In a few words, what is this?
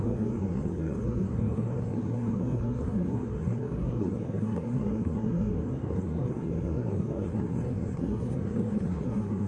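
room hum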